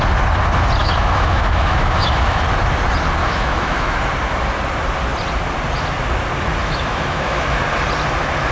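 Jet airliner's engine noise on the runway, a low rumble fading steadily as the aircraft moves away, with birds chirping now and then.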